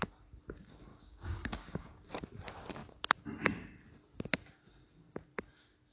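Footsteps of a person moving about, with scattered sharp clicks and knocks at irregular intervals, about a dozen over the few seconds.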